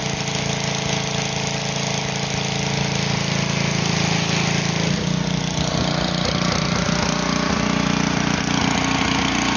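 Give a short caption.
A pressure washer's small engine running steadily, under the hiss of the high-pressure spray from the wand striking a concrete patio.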